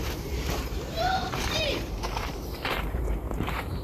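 Footsteps on dirt ground as someone walks around a parked car, a few soft steps standing out, with faint distant voices in the background.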